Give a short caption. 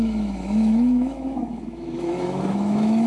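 Lamborghini supercar engine with a modified exhaust, revving.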